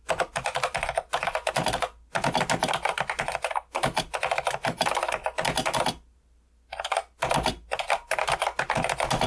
Typing sounds: PC-1600 XT keyboard
Typing test of a PC-1600 keyboard. Switches are (probably) Mitsumi KCM. I have done my best to eliminate the sound of the stabilizer wires but the space bar is difficult and I haven't been able to silence it.
keyboard, keystroke, mechanical, type, typing, vintage